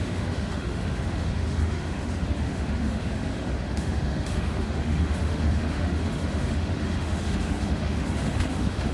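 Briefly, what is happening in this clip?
Freight train of open hopper cars rolling past at a crossing: a steady low rumble of steel wheels on rail, with frequent irregular clicks and clanks as the wheel trucks pass over rail joints.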